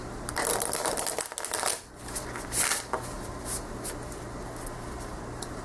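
Riffle shuffle of a new, thick-cardstock tarot deck. About half a second in comes a rapid run of card edges flicking off the thumbs, lasting about a second and a half. It is followed by a shorter swish of cards and a few light taps.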